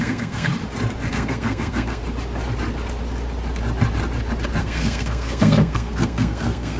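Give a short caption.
A green kitchen scrub pad rubbed over the side plate of a Newell 235-5 fishing reel: a continuous scratchy scrubbing.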